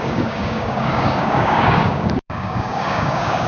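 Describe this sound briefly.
Motorway traffic noise.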